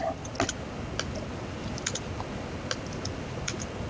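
Computer keyboard keys pressed one at a time: a dozen sharp, irregular clicks, the loudest about half a second in.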